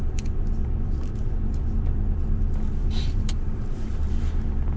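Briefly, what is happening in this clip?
Ford Crown Victoria Police Interceptor's 4.6-litre V8 idling, a steady low rumble heard inside the cabin. A few light clicks sound as wires and connectors are handled by the seat.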